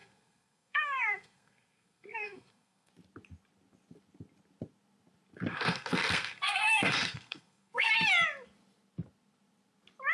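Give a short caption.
Domestic cat meowing insistently, demanding to get into a closed plastic container.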